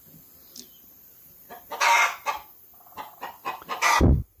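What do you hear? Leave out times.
Chickens clucking in short scattered runs of calls.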